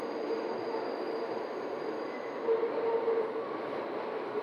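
New York City subway N train running, heard from inside the car: a steady rumble of wheels on rail with thin, high-pitched wheel squeals held over it.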